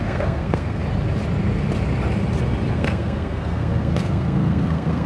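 Steady low hum of a motor vehicle engine running, with a few sharp taps scattered through it.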